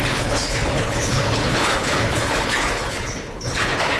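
Chamberlain PD222 half-horsepower garage door opener running the door down, with the door rattling, popping and jerking along its track; the level drops near the end as the travel stops. The owner puts the popping and jerking down to a door that needs lubrication and fine tuning.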